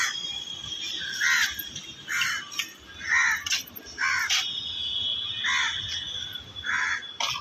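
Crows cawing repeatedly, about seven short caws roughly a second apart, over a faint steady high-pitched whine.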